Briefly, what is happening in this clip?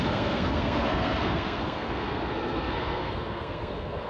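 Airbus A330-300 jet airliner on final approach with its landing gear down, flying low overhead.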